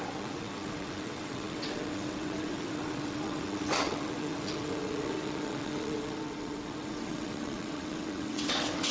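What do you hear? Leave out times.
GF AgieCharmilles HPM 1000U milling machine running through a pallet change.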